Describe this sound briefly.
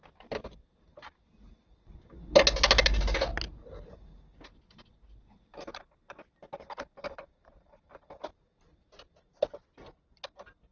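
Metal motorcycle parts and hand tools clinking and clattering as they are handled and fitted. The sound is a string of irregular sharp clicks and taps.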